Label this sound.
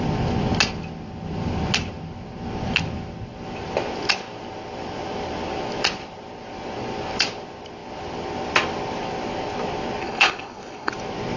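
tin snips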